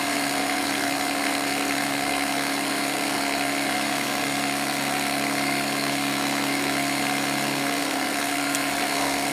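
Emissions-deleted 6.7 Cummins inline-six turbo diesel idling steadily while it warms up with a newly fitted thermostat.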